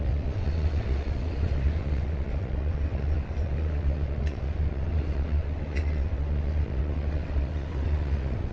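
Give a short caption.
Loaded autorack freight cars rolling past: a steady low rumble of steel wheels on rail.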